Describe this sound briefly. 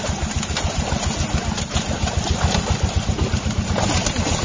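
Fish thrashing and splashing in a crowded net in shallow pond water, in a steady hiss with sharper splashes now and then. Under it runs a steady, rapid low throb like a small engine running.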